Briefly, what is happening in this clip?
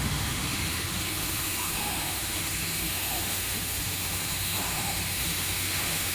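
Shipyard work noise on a steel hull.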